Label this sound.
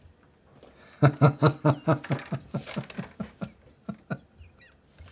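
laughter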